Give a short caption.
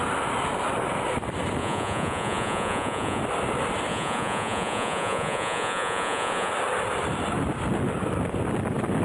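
Long freight train of container wagons carrying tank containers passing close by at speed.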